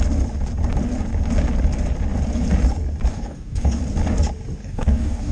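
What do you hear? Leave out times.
Mountain bike rolling fast down a dirt singletrack, with heavy wind buffeting the camera's microphone as a constant low rumble. The bike rattles and knocks over the rough trail surface throughout.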